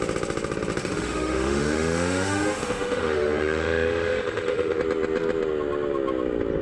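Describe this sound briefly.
1977 Yamaha DT100's 100cc two-stroke single-cylinder engine pulling away and running through the gears with two riders aboard.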